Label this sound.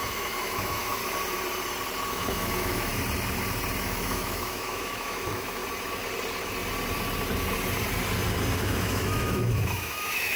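bus engine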